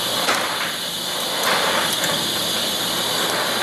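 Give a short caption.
Thermal desorption unit's rotary dryer running: a loud, steady machinery noise with a high hiss over it, and scattered irregular clanks from the turning drum.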